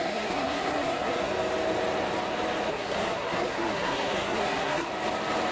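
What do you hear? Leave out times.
T2120 deep hole drilling machine running under power: a steady mechanical hum and whine with several held tones that fade and come back over time.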